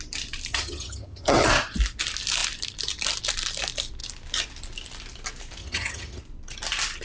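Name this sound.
plastic wrap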